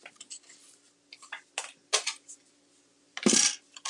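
Cardstock and a paper trimmer being handled on a tabletop: light taps and rustles of paper, then a brief louder thump about three and a half seconds in.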